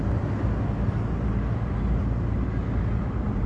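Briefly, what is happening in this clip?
Komatsu bulldozer's diesel engine running steadily as the machine works.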